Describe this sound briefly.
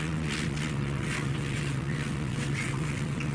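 Soft, irregular rustling and light scratching of a cat's paws working through a dog's thick fur and brushing the foam floor mat, over a steady low hum.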